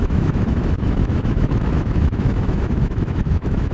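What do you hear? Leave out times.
Steady wind rushing over the microphone of a motorcycle riding at motorway speed, with road and engine noise underneath.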